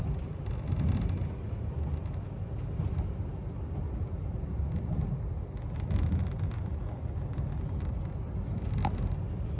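Steady low rumble of a passenger train running along the line, heard from inside the carriage, swelling and easing every second or two; a single short sharp click near the end.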